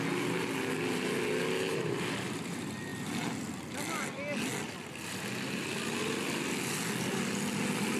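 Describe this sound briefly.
Several demolition-derby cars' engines running and revving at once, pitch rising and falling, over crowd voices.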